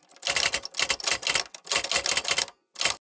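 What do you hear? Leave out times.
Typewriter keys striking in quick bursts of clicks.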